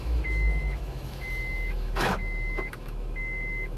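A just-started 2001 Acura Integra GSR four-cylinder engine idling steadily at about 1,000 rpm, running normally after having its engine bay washed. Over it, a car's warning chime beeps about once a second, five times, and there is one loud thump a little past two seconds in.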